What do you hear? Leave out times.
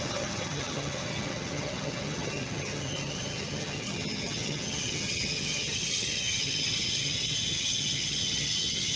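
Electric-hauled passenger train rolling past close by: a steady loud rumble of locomotive and coaches on the rails.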